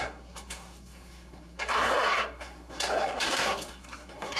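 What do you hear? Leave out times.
Irregular metal clanks and knocks of hand tools and loose parts as the radiator support of a 1981 Ford Bronco is unbolted, some strikes short and sharp, others ringing briefly.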